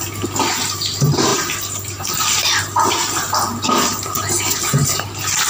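Hands squishing and mixing paste-coated food pieces in a steel bowl: faint, irregular wet squelches.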